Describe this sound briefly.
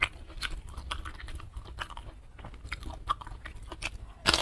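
A person chewing crunchy food close to a clip-on microphone.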